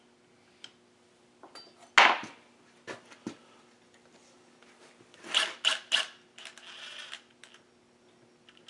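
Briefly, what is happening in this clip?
A cordless driver runs case screws into a Husqvarna 372 chainsaw crankcase in short bursts, setting the screws that align the two case halves. Clicks of screws and tools come in between.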